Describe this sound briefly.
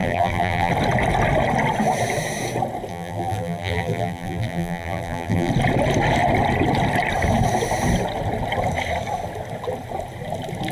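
Moving water.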